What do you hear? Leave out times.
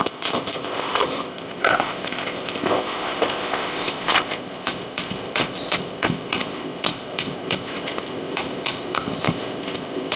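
A hatchet chopping into a wooden stick held upright on a chopping stump.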